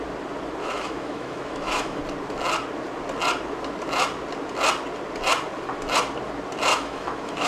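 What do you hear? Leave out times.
Rotary egg beater whisking a raw egg in a glass bowl: a steady rasping whir of the blades through the liquid.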